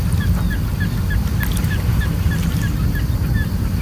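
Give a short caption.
Small lake waves lapping and trickling against shoreline rocks over a steady low wind rumble.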